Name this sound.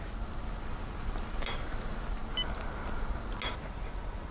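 patient monitor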